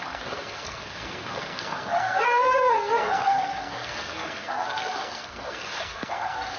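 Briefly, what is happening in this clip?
Legs wading through knee-deep floodwater, with steady sloshing and splashing and faint voices in the background.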